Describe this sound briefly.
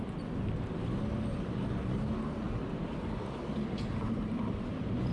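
City street traffic.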